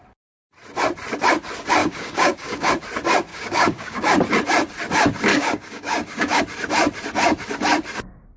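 Irwin jack saw (hand saw) cutting through an 8x3 timber decking board along a curved line. Fast, regular rasping strokes, about three a second, start after a second or so and stop abruptly near the end.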